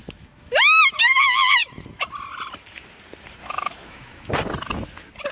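A wild turkey tom gobbles once, about half a second in: a loud call that arches up and down, then breaks into a quick, rattling warble. A duller burst of noise follows about four seconds in.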